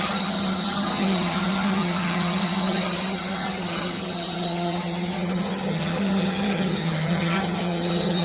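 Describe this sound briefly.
Electric 5-inch random orbital sander with an 80-grit disc running steadily as it sands a concrete countertop, smoothing off the fibre hairs from the fibre-reinforced concrete.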